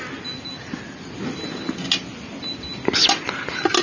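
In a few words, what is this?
farmyard ambience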